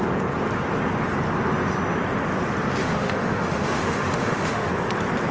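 Steady rush of a fast-flowing river at the bank, with wind buffeting the microphone. A few faint clicks sound over it.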